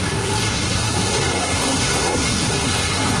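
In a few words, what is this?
water spray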